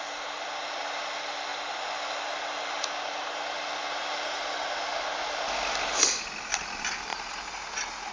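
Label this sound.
tractor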